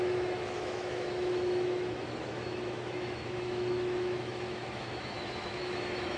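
Airbus A330-303's twin GE CF6-80E1 turbofans running at low taxi power, a steady hum with a sustained whine.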